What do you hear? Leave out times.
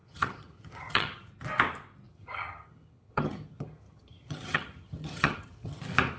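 Kitchen knife chopping an onion on a wooden cutting board.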